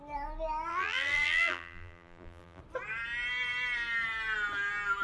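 Domestic cat giving two long, drawn-out meows. The first rises in pitch near its end and breaks off; the second starts about three seconds in and is held nearly level for about three seconds.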